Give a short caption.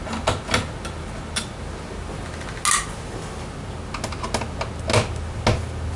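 Scattered sharp clicks and taps of a Phillips screwdriver and fingers on the sheet-metal chassis of a Lenovo ThinkCentre E73z all-in-one as small screws are backed out and a steel panel is handled, over a low steady hum.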